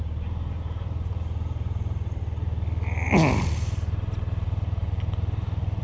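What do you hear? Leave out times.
Motorcycle underway at a steady speed, its engine and the wind giving a steady low rumble.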